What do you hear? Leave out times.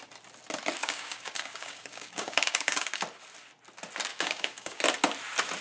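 Plastic bubble wrap crinkling and rustling as it is handled and pulled away from a boxed 3D printer, in irregular bursts.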